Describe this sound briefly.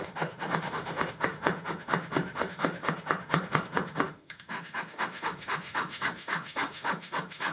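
Hand scraper cutting a metal machine-tool way in rapid, even strokes: step scraping the dovetail of a Schaublin 102 lathe compound slide to take down a worn surface.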